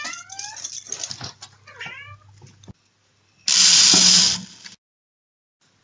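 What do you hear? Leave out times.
A cat meowing.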